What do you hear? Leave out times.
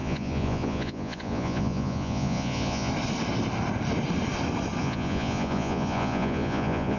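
Air ambulance helicopter running loud and close, a steady engine noise with a high whine over it.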